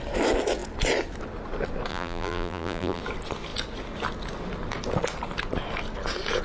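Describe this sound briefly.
Close-miked eating: biting and chewing skewered seafood dripping with spicy chili oil, with many sharp crunchy clicks.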